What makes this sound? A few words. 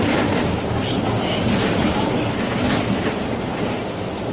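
bus engine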